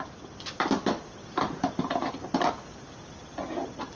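Light clicks and knocks of plastic puzzle pieces from a Trixie Poker Box 2 as a chihuahua noses and paws at them, several sharp taps about a second in and again around the middle, with softer rustling near the end.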